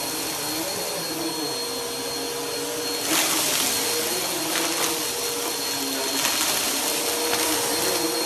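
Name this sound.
vacuum cleaner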